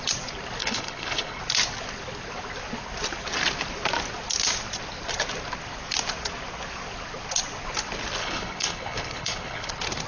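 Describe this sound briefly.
Sharp cracks of dry wood being snapped and burning on a small open fire.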